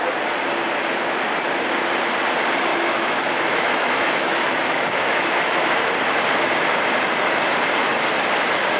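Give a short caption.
Direct Rail Services Class 37 diesel locomotives, with English Electric engines, running past at close range with a train of flask wagons. The engine and rolling noise is steady.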